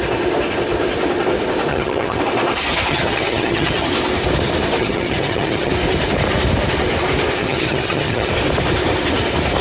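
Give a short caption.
Passenger carriage of a steam-hauled train running along the track, heard from an open window: steady rumble with wheels clacking over rail joints.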